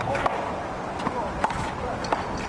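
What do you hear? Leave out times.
A small rubber handball being slapped by hand and smacking off the concrete wall and court: sharp hits at irregular intervals, with voices of players and onlookers underneath.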